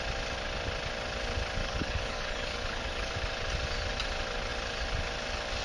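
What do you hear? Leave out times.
Twin 12V air compressors running with a steady hum, inflating the tent's air beams, with wind gusting on the microphone.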